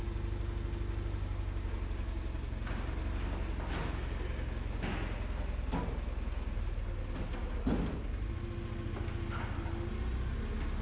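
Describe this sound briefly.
Nissan forklift's engine running steadily as it lifts a truck's steel utility body.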